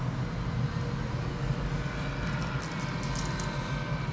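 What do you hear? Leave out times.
Steady low background hum with a faint steady tone, and clusters of light scratching from a ballpoint pen writing on notebook paper now and then.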